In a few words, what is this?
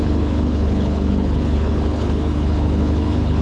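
airboat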